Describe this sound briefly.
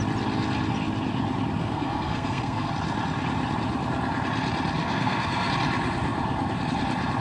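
A motor engine running steadily in the background.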